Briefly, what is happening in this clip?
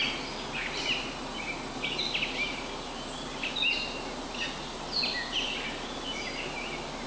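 Songbirds chirping and singing in short, overlapping calls throughout, over a steady low background hum.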